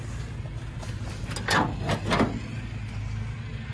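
The steel cab door of an old GMC truck being opened: a few short latch and hinge clicks and scrapes about halfway through, over a steady low background rumble.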